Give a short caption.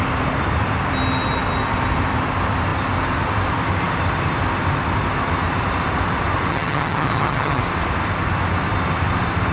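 Freight train of covered hopper cars rolling past, a steady rumble of wheels on the rails.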